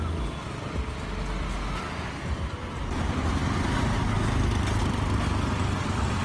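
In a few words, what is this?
motorcycle traffic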